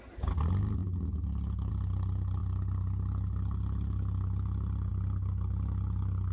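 Classic sports car engine cold-started, heard at the exhaust tailpipes: a brief start in the first half second, then the engine catches with a short flare of revs and settles into a steady idle.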